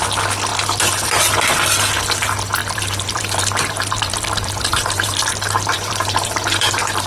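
A metal spoon stirring thick stew in a metal saucepan, with scattered scrapes and light clinks of the spoon against the pot over the steady hiss of the simmering stew and a low steady hum.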